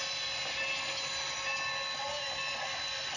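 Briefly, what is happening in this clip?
Steady hiss of steam from Norfolk & Western 4-8-0 steam locomotive No. 475 standing with its train, heard thin and tinny through a television speaker, with a faint steady high whine.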